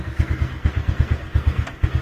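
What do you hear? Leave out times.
Honda CBF 150's single-cylinder four-stroke engine idling steadily, with an even, rapid beat.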